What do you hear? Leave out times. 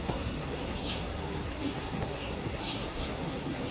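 Pāteke (brown teal) ducklings peeping.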